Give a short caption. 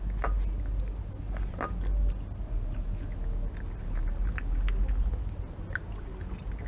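Red fox cub eating wet food from a ceramic plate close by: wet chewing and lapping.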